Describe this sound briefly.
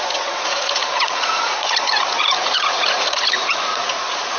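Hand-tool work on a front wheel hub's bolts: metal clicks and knocks of wrenches on the hub and knuckle.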